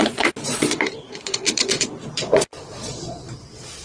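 Scattered light clicks and clacks from a Suzuki Access scooter's clutch assembly as its metal parts are handled and turned by hand, a quick irregular run in the first two and a half seconds.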